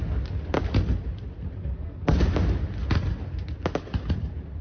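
Daytime aerial firework shells bursting in quick, irregular succession: about a dozen sharp bangs, the loudest about two seconds in, over a low rumble that carries between them.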